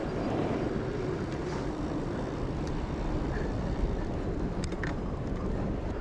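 Steady rushing riding noise from a fat bike ridden fast on a trail, with a couple of sharp clicks about four and a half seconds in.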